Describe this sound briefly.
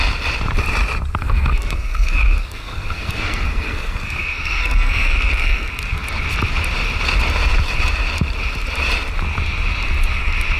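Wind buffeting an action camera's microphone while snowboarding downhill, a deep rumble that swells and eases, over the steady hiss of a snowboard sliding and carving through powder snow.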